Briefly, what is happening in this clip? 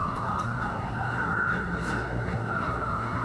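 Two emergency-vehicle sirens wailing out of step with each other. Each climbs quickly.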